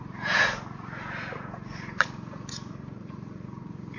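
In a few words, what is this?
breathing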